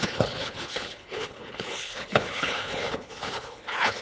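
A cardboard box being opened by hand: the flaps scraping and rustling, with a few light knocks.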